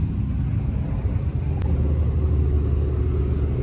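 A car engine idling steadily, with one faint click about two seconds in.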